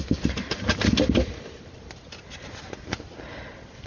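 Thin plastic silkscreen transfer being peeled off a chalk-painted board: a short flurry of crackly rustling and clicks about half a second in, then a few faint ticks of handling.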